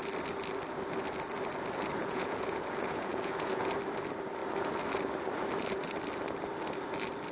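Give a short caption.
Bicycle riding along a paved road, heard from a camera mounted on the bike: a steady rolling whir from the tyres and drivetrain, with one constant low tone and light rattling and ticking.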